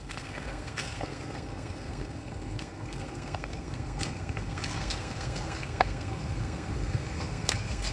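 Lifted Toyota Sequoia's V8 running as the truck crawls toward the camera over a rocky, muddy track, growing louder as it nears. Tyres crunch gravel and slosh through mud, with a few sharp clicks of stones, the loudest about two-thirds through.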